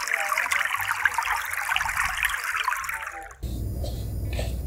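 Steady trickling water in a small stone-rimmed garden pond. It cuts off abruptly about three and a half seconds in, leaving a faint low hum.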